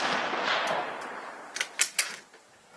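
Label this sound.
rifle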